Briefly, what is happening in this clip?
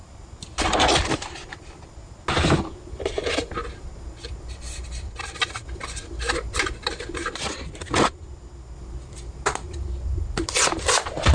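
Unboxing handling noises: a string of sharp clicks and taps of plastic and cardboard.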